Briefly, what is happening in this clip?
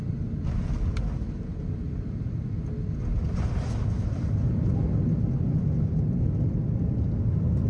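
Cabin rumble of an Airbus A330-900neo airliner on final approach.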